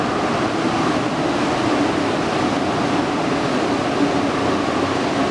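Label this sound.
metro train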